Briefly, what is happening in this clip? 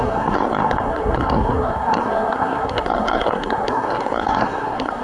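Ride noise from a bicycle rolling on asphalt: wind on the microphone and tyre rumble, with frequent small rattles and clicks from bumps in the road. Three sharper knocks stand out.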